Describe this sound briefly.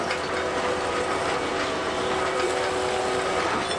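Heavy equipment running: a steady diesel drone with several held whining tones that shift pitch now and then, and scattered metallic clanks.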